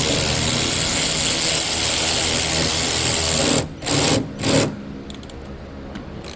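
Compressed-air tool hissing loudly for about four seconds, then two short bursts.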